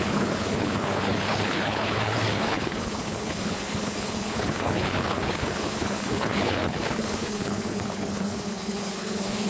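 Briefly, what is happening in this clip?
Small quadcopter drone's electric motors and propellers humming with a steady whine.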